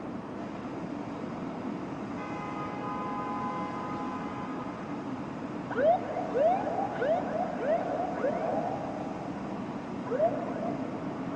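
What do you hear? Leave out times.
Fire engine siren going out on a code 3 response.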